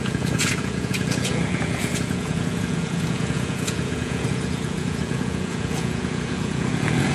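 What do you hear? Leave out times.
Small 50cc scooter engine idling.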